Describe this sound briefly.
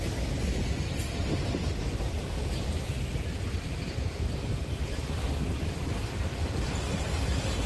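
A long freight train of autorack cars rolling past close by: a steady, low rumble of steel wheels on the rails.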